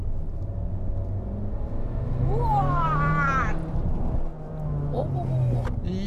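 Abarth 695's 1.4-litre turbocharged four-cylinder engine and exhaust pulling under load, heard from inside the cabin, its steady low note holding from about two seconds in to near the end. A man's wordless exclamation cuts in about halfway.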